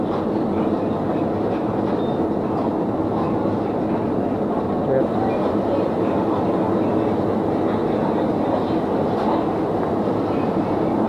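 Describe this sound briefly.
Steady hum and rumble of refrigerated open-front display coolers and store ventilation.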